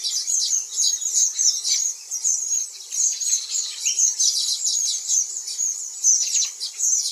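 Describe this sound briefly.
Baya weavers chattering: a dense run of quick, high notes.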